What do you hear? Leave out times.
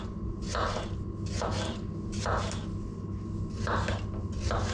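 Kitchen knife chopping an apple into chunks on a wooden cutting board.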